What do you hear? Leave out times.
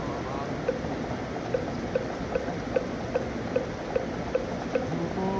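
Steady rain.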